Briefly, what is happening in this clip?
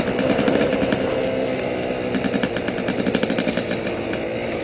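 Yamaha YZ250 two-stroke dirt bike engine being ridden hard, the throttle opened in repeated surges and rolled off between them.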